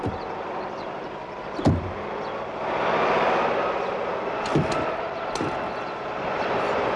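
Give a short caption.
A lorry engine running.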